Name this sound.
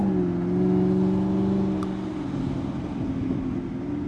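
car engine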